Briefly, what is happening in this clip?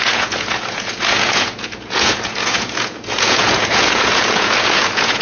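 Brown kraft-paper packet crinkling and rustling as it is torn open and unwrapped by hand, in uneven surges with a few sharper crackles.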